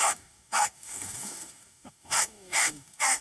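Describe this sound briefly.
A schnauzer barking: about nine short, sharp, high-pitched barks in irregular groups.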